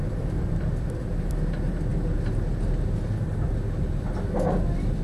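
Steady low rumble of a passenger sleeper train running along the line, heard from inside the carriage, with a constant hum over it. A short louder noise comes about four and a half seconds in.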